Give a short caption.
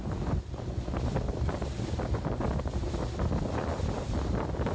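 Inflatable tour speedboat's engine running at speed, a steady low hum, with heavy wind buffeting the microphone and water rushing past the hull.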